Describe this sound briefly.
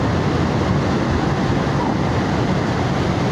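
Muddy floodwater rushing down a street in a fast torrent, a steady, unbroken rush of water.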